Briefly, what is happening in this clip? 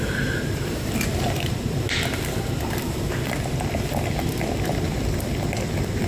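Camping gas stove's burner running steadily while just-boiled water is poured from a small kettle into a metal mug.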